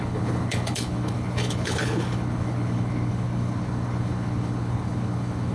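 A handful of sharp clicks and knocks in the first half, over the steady low hum of a running desktop computer.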